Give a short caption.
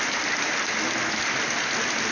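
Heavy rain falling steadily: a dense, even hiss with scattered sharper drop hits.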